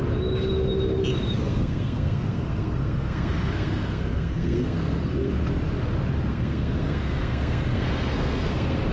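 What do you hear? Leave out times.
Motor scooter riding through traffic: a steady low rumble of wind on the microphone and engine.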